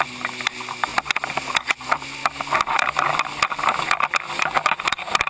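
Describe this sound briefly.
Jet ski engine running at speed, its pitch rising and falling with the throttle, under a loud, continuous rush of spray and water.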